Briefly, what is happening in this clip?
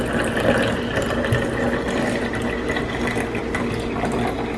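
Brewed tea poured in a steady stream from a small stainless steel saucepan into a plastic blender bottle, the liquid splashing as the bottle fills.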